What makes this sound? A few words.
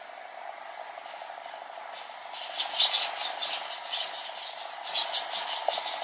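paintbrush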